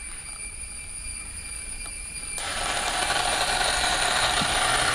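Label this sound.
electric motor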